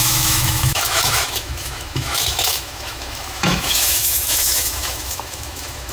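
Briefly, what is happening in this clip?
A frozen Korean japchae pancake sizzling as it fries in a nonstick frying pan, with sharp clicks of chopsticks against the pan and a steady hum underneath.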